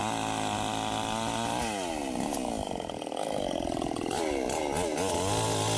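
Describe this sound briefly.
Stihl two-stroke chainsaw cutting into a large sengon trunk.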